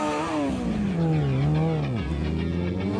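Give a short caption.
Sport motorcycle engine held at high revs while the rear tyre spins in a smoky burnout.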